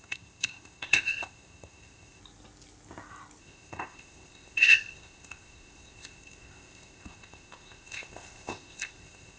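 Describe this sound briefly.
Fish crackers being bitten and chewed close to the microphone.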